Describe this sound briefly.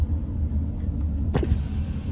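Steady low rumble of a car on the road, heard inside the moving car's cabin.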